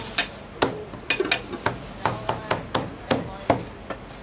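Steel cleaver chopping roast meat on a thick round wooden chopping block: quick, uneven chops, about three or four a second, each a sharp knock on the wood.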